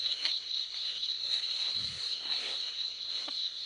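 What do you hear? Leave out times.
Steady, high-pitched trilling chorus of night insects.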